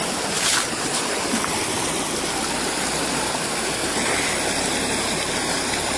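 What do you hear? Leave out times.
Steady rush of flowing water in a muddy drainage ditch.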